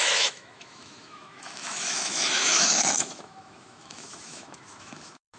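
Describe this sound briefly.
A Condor Bushlore bushcraft knife slicing through sheets of paper: three slicing strokes, each a papery hiss.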